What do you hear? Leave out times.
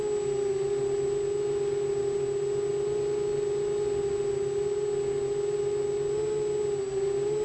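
Quadcopter's electric motors and Graupner propellers whining steadily in flight, heard from the onboard camera; the pitch wavers slightly with throttle changes. A thin, steady high whistle runs underneath.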